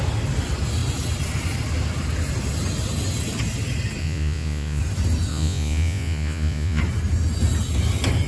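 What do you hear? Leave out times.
Double-stack intermodal freight train rolling past: a steady, deep rumble of steel wheels on the rails as the loaded container well cars go by.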